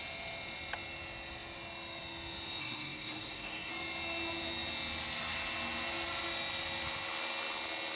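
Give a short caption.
Align T-Rex 450 SE electric radio-controlled helicopter in flight: a high steady whine from its motor and rotor drive over the hum of the spinning blades. It swells and fades as the model flies nearer and further away, the pitch bending as it passes.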